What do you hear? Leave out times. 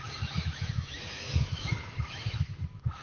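ARRMA Infraction 6S RC car's brushless motor whining up and down in pitch with the throttle, with tyre squeal on asphalt as it drifts. It is run flat out with its cooling fans off, its ESC hot enough to go into thermal shutdown.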